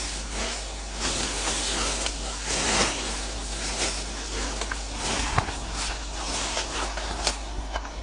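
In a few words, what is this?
footsteps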